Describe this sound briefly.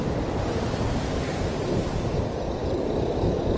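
Wind buffeting the microphone over the steady wash of ocean surf.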